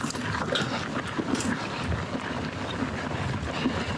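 Commencal Meta TR mountain bike riding down a rough dirt singletrack: tyres rolling over dirt and stones with irregular rattles and clicks from the bike, and wind noise on the helmet-mounted microphone.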